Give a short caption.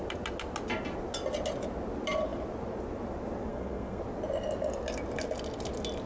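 Spoon stirring and scooping thick red beans and rice in a cooking pot and into a stainless steel camp cup: scattered light clicks and clinks against the pot and cup, with a wet squish of the food, in two clusters.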